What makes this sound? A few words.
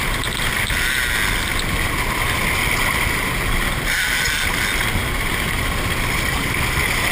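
water lapping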